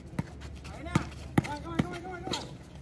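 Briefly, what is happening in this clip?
A basketball being dribbled on a hard court.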